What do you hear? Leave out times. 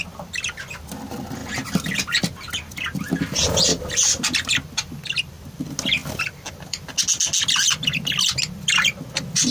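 Budgerigars chirping and chattering. Many short, high calls overlap.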